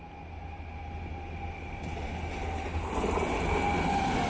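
A WAP-7 electric locomotive and its express train approach at about 130 km/h and rush past close by. The train noise grows steadily louder and jumps sharply about three seconds in as the locomotive reaches the spot, and a steady whine drops in pitch near the end as it goes by.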